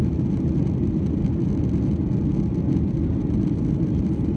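Steady low cabin rumble of a Boeing 737-900 in flight: the CFM56-7B engines and the airflow over the fuselage, heard from a window seat.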